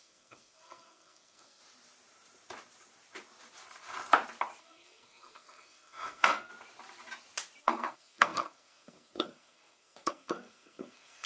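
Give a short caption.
Stainless steel pot, its lid and a knife knocking and clinking on a wooden table, many short sharp strikes.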